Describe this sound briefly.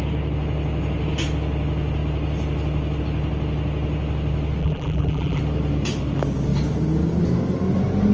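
A NefAZ city bus heard from inside the cabin, its drivetrain running with a steady low drone.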